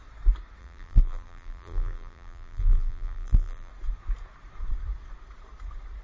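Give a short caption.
Shallow rocky stream running, a steady hiss of water over stones, broken by irregular low thumps.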